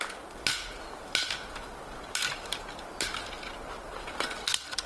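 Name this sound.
breaking branches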